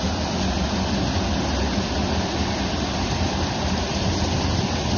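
Water rushing and splashing over rocks in a small cascade, a steady even rush.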